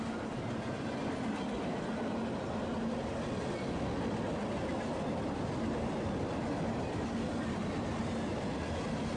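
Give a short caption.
HO-scale model freight train rolling along the layout track, a steady, continuous rolling noise of its wheels on the rails.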